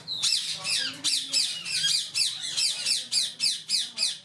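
Indian ringneck parakeets squawking in an aviary: a rapid run of harsh, high calls, each one sweeping downward, about three or four a second.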